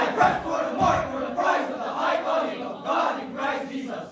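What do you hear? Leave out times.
Group of teenagers reciting in unison, many voices speaking loudly together in declaimed phrases.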